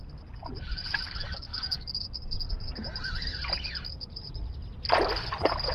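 A spinning reel being wound in on a feeder rod as a small fish is played towards the bank, over a steady high insect chirring. A louder rush of noise comes about four and a half seconds in.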